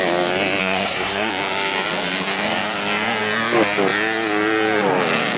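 Several modified underbone race motorcycle engines revving hard around a dirt track, their pitches overlapping and rising and falling with throttle and gear changes. A brief louder peak comes about three and a half seconds in.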